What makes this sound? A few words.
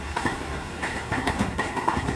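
machinery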